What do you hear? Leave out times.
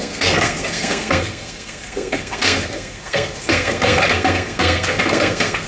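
Mice scrambling over a glass tank trap and the aluminium drink cans laid across its top, with about eight hollow knocks and thuds at uneven intervals, some close together.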